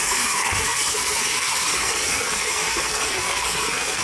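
Small waterfall spilling in thin streams over a rock overhang and splashing onto stones below, a steady hiss of falling water.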